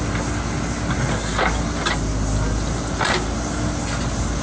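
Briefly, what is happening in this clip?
JCB backhoe loader's diesel engine running steadily.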